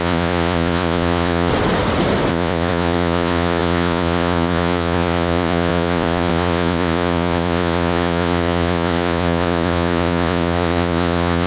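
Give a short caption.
Steady rush of a boulder-strewn mountain stream's white-water rapids.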